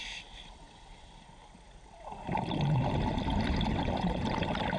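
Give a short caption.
A scuba diver breathing through a regulator underwater.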